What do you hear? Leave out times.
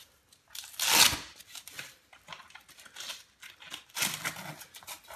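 Hook-and-loop (Velcro) straps of a FormFit walker boot being pulled tight and fastened: a series of short ripping rasps with rustling between them.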